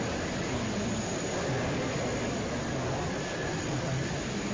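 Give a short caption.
Extremely loud, heavily distorted noise with a few steady high tones.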